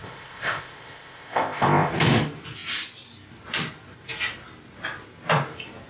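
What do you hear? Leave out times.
A series of short knocks and clunks, about half a dozen.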